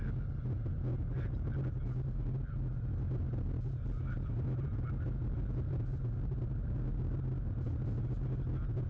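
Steady, loud low drone of engine and road noise inside a moving BMW E92 coupe's cabin, overloading the microphone. A man's voice is faint underneath.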